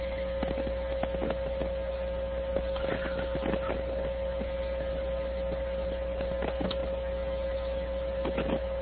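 Steady electrical hum with a constant high-pitched whine, and scattered faint clicks, from an open audio line.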